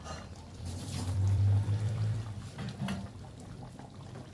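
Curry gravy simmering and bubbling in a wok over a gas flame, with a few light clicks. A low rumble swells about a second in and fades by about two and a half seconds.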